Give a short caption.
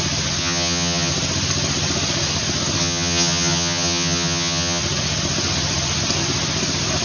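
Steady low mechanical hum under a constant wash of outdoor background noise.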